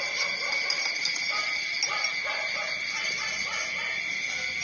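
Newborn puppies nursing on their mother, making small repeated squeaks and grunts with a few sharp suckling clicks in the first second and a half. A steady high-pitched tone runs underneath.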